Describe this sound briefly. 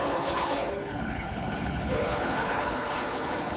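Union Pacific diesel locomotive's air horn sounding at a grade crossing.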